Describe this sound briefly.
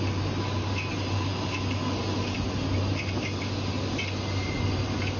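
Scattered light metallic clicks and clinks from a rubber gasket ring being pressed into a metal double-flange dismantling joint, the parts knocking together, over a steady hum and hiss.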